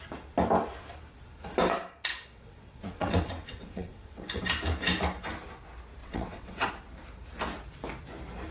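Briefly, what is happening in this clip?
Metal bar clamp being set and tightened on a wooden board against a workbench.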